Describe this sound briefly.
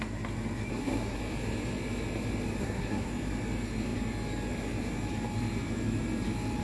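Steady low hum of supermarket refrigerated display cases and ventilation.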